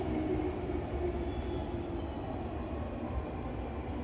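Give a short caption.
A train rolling past with a steady rumble, its wheels giving a thin squeal that rises and falls in pitch.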